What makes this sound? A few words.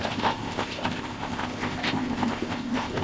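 crowd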